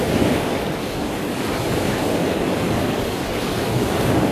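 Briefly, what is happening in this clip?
Sea waves washing with wind, an even rushing that rises and falls in slow surges.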